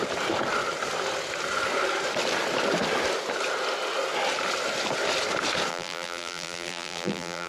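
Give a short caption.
Mountain bike riding down a rough trail: steady tyre rolling noise with frequent rattles and knocks from the bike over bumps.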